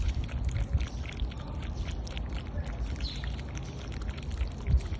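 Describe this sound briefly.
Several cats lapping fish soup from a shallow plastic dish, a quick run of small wet clicks throughout.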